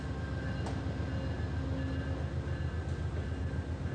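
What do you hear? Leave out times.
A VIA Rail P42DC diesel locomotive pulls a passenger train past.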